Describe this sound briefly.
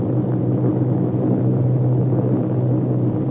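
Aircraft engines droning steadily in flight: an even, low rumble that holds the same pitch and level throughout.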